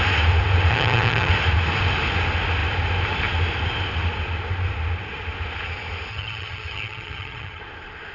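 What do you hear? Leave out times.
Wind buffeting the microphone, together with skis hissing over groomed snow while skiing downhill.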